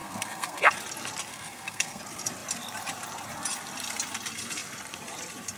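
A pair of horses pulling a marathon carriage over grass: irregular hoof beats and clatter from the carriage, with a short rising cry about half a second in.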